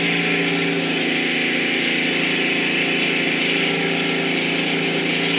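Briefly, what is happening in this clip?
A steady mechanical hum, like a motor running, with an even hiss over it that holds unchanged throughout.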